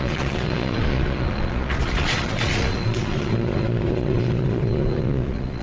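Steady low rumble and hum, with a few light clicks about one and a half to two and a half seconds in.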